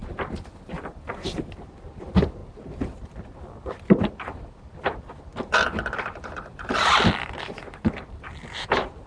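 Cardboard fruit boxes being handled and stacked on pallets: irregular thuds and knocks as boxes are set down one on another, with a longer rustling scrape about six and a half seconds in.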